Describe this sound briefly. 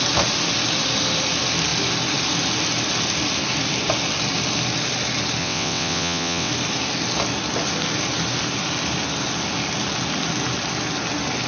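Raw chicken and pork belly sizzling in a hot pot of sautéed onion and carrot.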